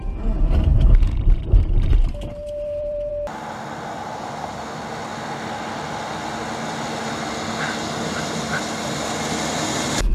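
Car interior road and engine rumble at speed, then a single steady warning beep lasting about a second. After an abrupt cut, a steady hiss of wind and tyre noise that grows slowly louder as the car on the test track approaches.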